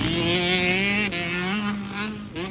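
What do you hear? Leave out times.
Several dirt bike engines racing around a motocross track, overlapping as they rev up and back off through the gears, with the pitch rising and falling all the way through.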